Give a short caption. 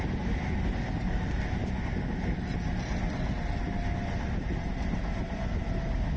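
JR West 221 series electric train running at speed, heard from inside the car.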